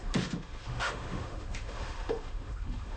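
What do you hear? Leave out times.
Wind rumbling on the microphone aboard a small boat, broken by several sharp clicks and knocks as a freshly caught queenfish is handled and the jig is worked out of its mouth with pliers.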